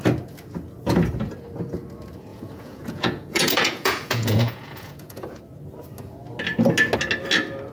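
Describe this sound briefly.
Irregular metal clanks and clacks from a socket on a long extension bar being fitted and worked on the bolts of a newly installed engine mount: a dozen or so separate sharp knocks, some in quick clusters.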